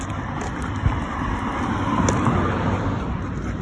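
A vehicle going by: a steady rushing noise that grows louder about midway, then eases off.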